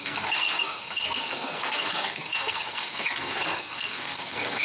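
Small vacuum cleaner running steadily, with light clinking and rattling over its hiss.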